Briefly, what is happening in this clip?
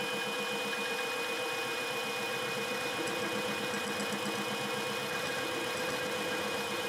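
Benchtop mini milling machine running.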